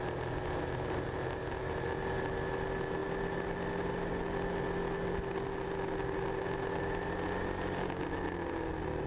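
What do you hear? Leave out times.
Motorcycle engine running at steady road speed, heard from on the bike together with wind and road noise.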